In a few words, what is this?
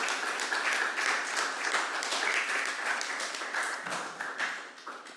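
applause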